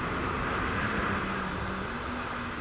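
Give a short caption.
Jet ski engine running under throttle over rushing wind and water noise.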